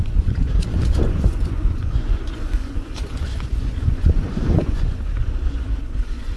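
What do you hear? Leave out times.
Wind buffeting the camera microphone on a mountain bike descending a dirt singletrack, over the steady rumble of the tyres on the trail.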